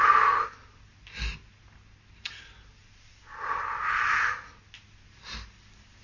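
A man breathing out hard twice, about three and a half seconds apart, with the effort of deep squats done while holding a baby, with a few soft low thumps in between.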